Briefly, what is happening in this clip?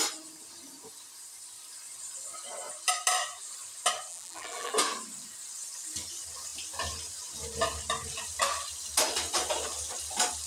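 Sliced onions sizzling in hot oil in a metal pot, with a metal spoon scraping and knocking against the pot as they are stirred.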